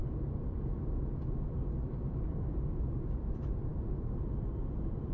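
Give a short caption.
Steady in-flight cabin roar of an Airbus A321neo heard at a window seat, engine and airflow noise, with a faint high steady tone.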